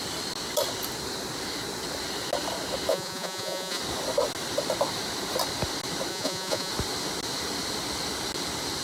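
Steady rush of a small waterfall, about 10 m high, pouring into a pool. A sharp click about half a second in, and a scatter of small knocks and taps a few seconds later.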